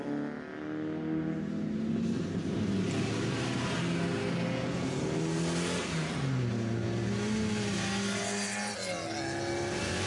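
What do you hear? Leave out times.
Race-driven cars on a track, engines revving hard with the pitch climbing and dropping again and again as they shift through the gears, and tyres squealing at times through the corners.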